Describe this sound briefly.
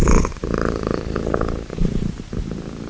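Leopard cat purring.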